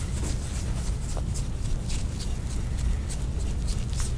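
Metal soft-tissue scraping tool drawn over the bare skin of the upper back in short, quick strokes: a soft, irregular scratching, several strokes a second.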